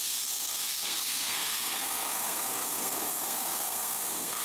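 Airbrush spraying paint with a steady hiss of compressed air, fed from a compressor regulated down to about 60 psi. The hiss drops off near the end, as the trigger is let go.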